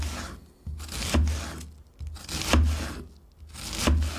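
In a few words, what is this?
knife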